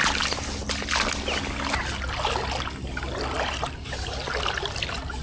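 Boots wading through shallow floodwater, sloshing and splashing with each step.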